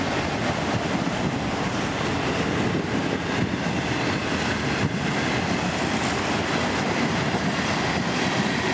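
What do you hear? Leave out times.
Freight cars of a mixed manifest train rolling past at close range: steady rumble and rush of steel wheels on the rails, with occasional knocks and a faint high steady whine.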